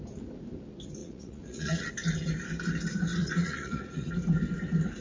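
Water poured from a plastic bottle into a PVC pipe tank, starting about two seconds in and running on as a faint, gurgling stream.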